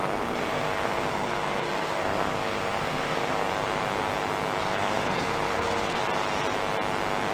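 Steady faint hiss with a low hum underneath: the background noise of a live broadcast audio feed with no commentary.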